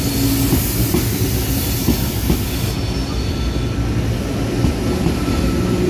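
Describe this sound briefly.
V-set double-deck intercity electric train passing close by: a steady rumble of wheels on rail.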